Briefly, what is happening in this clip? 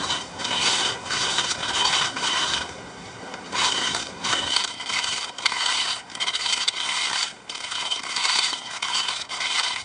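A hand tool rasping on wood in quick back-and-forth strokes.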